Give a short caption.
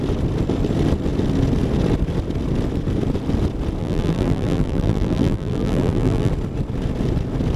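Cruiser motorcycle's V-twin engine running steadily at highway cruising speed, mixed with wind rushing over the bike-mounted microphone.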